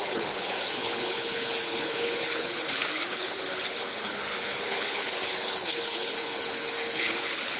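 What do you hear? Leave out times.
Upright bagless vacuum cleaner running steadily on a shag rug, with a high whine over its hum.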